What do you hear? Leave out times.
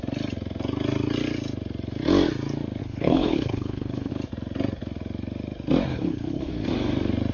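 Off-road dirt bike engine being ridden, its revs rising and falling continuously.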